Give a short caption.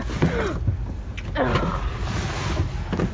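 Car door creaking on its hinges as it is swung, with falling squeaks and a few clicks.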